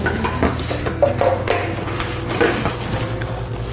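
Black ABS plastic drain pipe and P-trap fittings handled and pushed together in a dry fit: irregular clicks and knocks of hard plastic on plastic.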